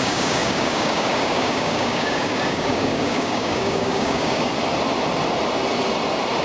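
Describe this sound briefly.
Down freight train passing along the platform, a long steady rumble of wheels on rails that keeps up without a break.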